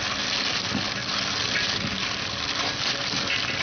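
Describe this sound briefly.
Plastic-gloved hands squeezing and kneading soft food in liquid in a stainless steel bowl.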